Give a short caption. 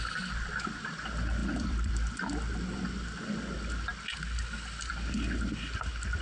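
Underwater sound picked up by a diving camera in its housing: a low rumble that comes and goes, a steady high hum, and scattered sharp clicks.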